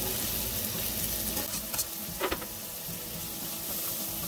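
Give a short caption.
Chopped onion and bell peppers sizzling steadily as they sauté in a stainless-steel saucepan, with a few sharp knocks of a knife against the pan.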